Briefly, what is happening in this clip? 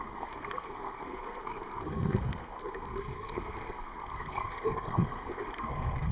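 Muffled underwater water noise picked up by a camera submerged in the sea.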